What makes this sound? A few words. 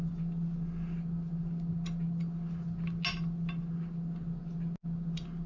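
rifle parts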